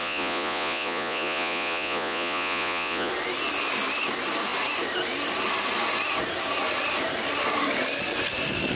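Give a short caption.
Onegreen 36V brushless cordless chainsaw cutting through a 300×300 mm timber beam, its motor pitch wavering under load as the chain chews through the wood, running on slightly discharged batteries.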